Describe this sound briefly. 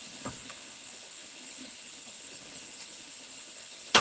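Hand-tool blows on bamboo.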